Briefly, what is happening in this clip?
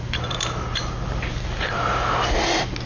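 Small light clicks and scrapes of a thin hex-driver tip against the metal case of an RC car's center differential, picking out thick, putty-like diff fluid from around the screw holes.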